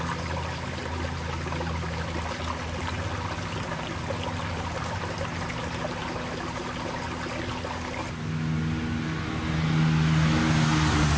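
Shallow stream trickling over rocks, with a steady hum of road traffic behind it. Near the end the traffic grows louder as a vehicle passes, its tyre hiss swelling.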